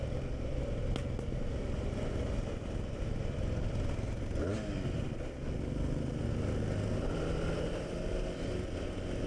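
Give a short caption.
Benelli 302R's parallel-twin engine running on the move.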